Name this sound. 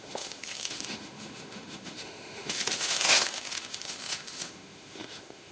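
foil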